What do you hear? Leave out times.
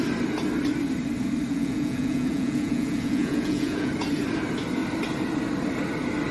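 Gas wok burner running at high flame with a steady, loud rushing noise, while a metal ladle scrapes and clinks against the wok as fried rice is stirred and tossed.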